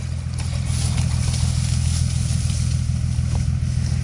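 Vehicle engine idling steadily, a low even drone.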